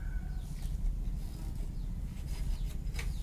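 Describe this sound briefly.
Chickens clucking.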